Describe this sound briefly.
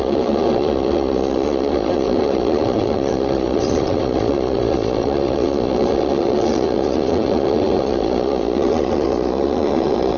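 Radio-controlled hydraulic CAT long-reach excavator running steadily as it works its boom, a dense, even mechanical drone with a low hum beneath.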